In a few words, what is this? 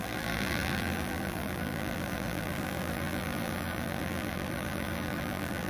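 diesel locomotive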